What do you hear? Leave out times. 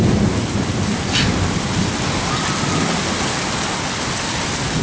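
Steady rain.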